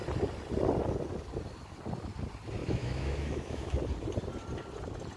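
Wind buffeting the microphone over a low rumble of engines.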